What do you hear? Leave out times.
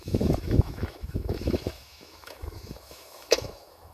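Block-laying: a mason's trowel knocking and scraping on hollow concrete blocks and mortar.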